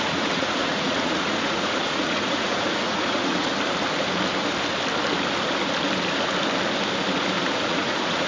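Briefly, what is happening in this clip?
Small rocky stream babbling over stones and splashing down a little cascade, a steady, even rush of water.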